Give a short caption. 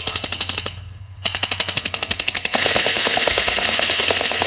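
Airsoft electric rifles firing full-auto in long, rapid bursts.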